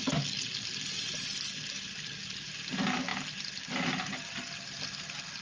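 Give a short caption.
Egg frying in hot oil in a frying pan.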